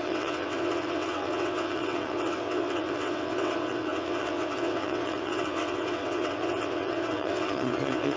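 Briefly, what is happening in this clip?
Wood lathe running at a steady speed, a constant hum, while a twist drill bit held in a hand chuck bores into the spinning root blank to drill a tobacco pipe's airway.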